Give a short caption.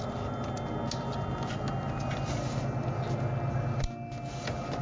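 Small plastic clicks and knocks from handling a C4 Corvette Bose speaker enclosure and its wiring connector.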